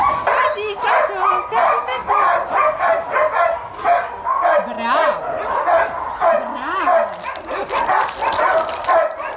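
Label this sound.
dog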